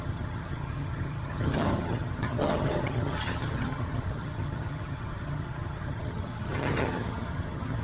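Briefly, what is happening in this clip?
Caterpillar M315 wheeled excavator's diesel engine running steadily.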